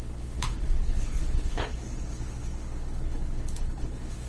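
A steady low electrical hum with three short faint clicks, from trading cards being handled and set down while they are sorted.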